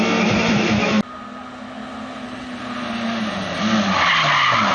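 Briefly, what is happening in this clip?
Racing car engines revving hard, their pitch rising and falling again and again through gear changes and lifts, with tyres skidding and people's voices. The sound changes abruptly several times as a different car takes over.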